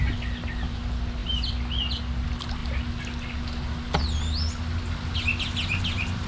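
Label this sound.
bird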